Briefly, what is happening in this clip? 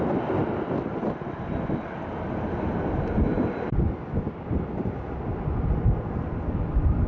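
Jet airliner engines, a loud, steady rushing noise.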